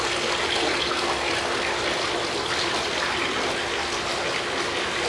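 Steady running water from a backyard spa and swimming pool, a continuous trickling splash with a faint steady hum underneath.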